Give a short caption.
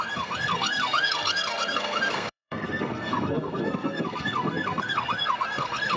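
Police car siren on yelp.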